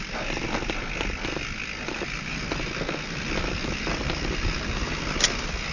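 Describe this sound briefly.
Mountain bike rolling over a rough dirt trail.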